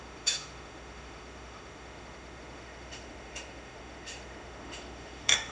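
Sharp metallic clinks of cookware at the stove: two near the start about half a second apart, several lighter ones, and the loudest near the end, over a steady low hiss.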